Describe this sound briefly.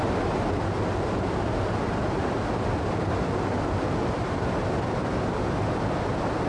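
White water of a boulder stream rushing steadily.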